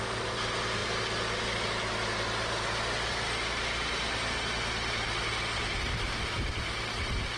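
Supercharged Toyota 4.0-litre V6 with a Magnuson supercharger idling steadily under the open hood; the low rumble turns uneven in the last couple of seconds.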